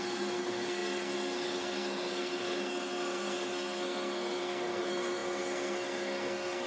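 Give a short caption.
Table saw fitted with a dado set running and cutting a rabbet in wood: a steady machine hum under the noise of the cut.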